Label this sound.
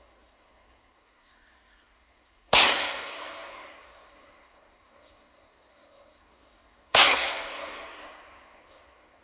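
air pistol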